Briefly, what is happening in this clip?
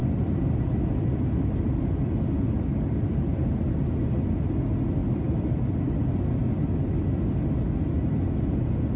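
Boeing 737-800 cabin noise heard from a window seat over the wing: a steady low rumble from its CFM56-7B engines at low thrust and the aircraft rolling on the ground while taxiing, with a faint steady whine above it.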